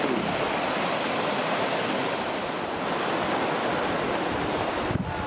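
Fast sea water rushing through rapids over rocks, a steady loud rushing. Near the end, wind starts buffeting the microphone.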